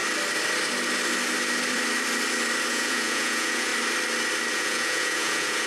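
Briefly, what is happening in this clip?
Pressure washer running, spraying water with a steady hiss and a high whine.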